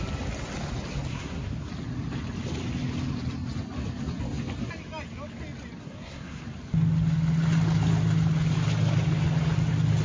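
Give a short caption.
Wind and water washing against shoreline rocks.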